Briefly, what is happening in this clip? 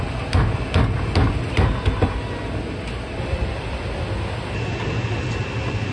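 A cleaver chopping on a cutting board at a food stall.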